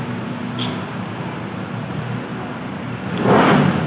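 Steady low hum of street traffic, with small faint crinkles of a plastic wrapper being peeled off a lip tint. A brief louder rush of noise swells and fades near the end.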